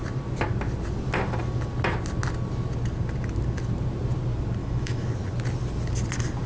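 Fingertips and nails picking leftover broken screen-glass fragments off a smartphone's mid-frame: a handful of sharp little ticks and scratches at uneven intervals, over a steady low hum.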